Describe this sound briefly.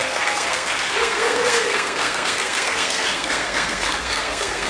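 Audience clapping steadily.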